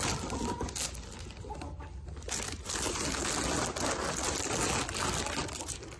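Crinkling and rustling of a cereal bag as handfuls of fruit-ring cereal are scattered, with a few sharp taps, and hens clucking softly among the feeding animals.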